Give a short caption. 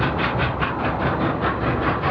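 Large steam locomotive approaching and running past with a steady rumble and hiss.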